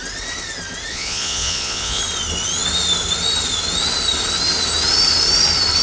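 A fixed-gear track bike spinning up on indoor bike rollers as the rider starts pedalling: a whine that rises in pitch over the first second or so, then holds, wavering up and down about once a second. Under it is a low rumble, and the whole sound grows steadily louder as the speed builds.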